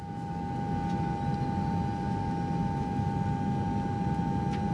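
Jet airliner in flight: a steady low engine hum with a constant whine over it, fading in at the start.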